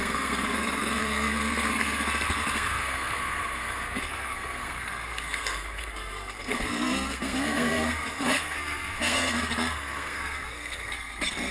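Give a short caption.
Enduro dirt bike engine heard from the rider's helmet camera, revving up and down through the throttle and gears.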